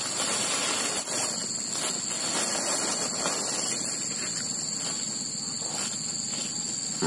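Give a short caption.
Loud, steady chorus of crickets: a continuous high-pitched drone on two unchanging pitches over a hiss.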